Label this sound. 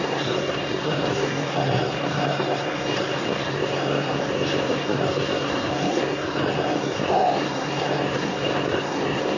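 ambience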